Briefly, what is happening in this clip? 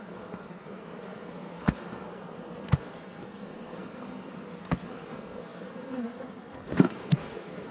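Honeybees in an opened hive buzzing in a steady, even hum.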